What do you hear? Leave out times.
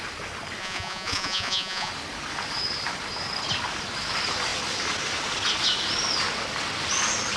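Small birds chirping and whistling again and again over a steady rush of running water. The water grows gradually louder.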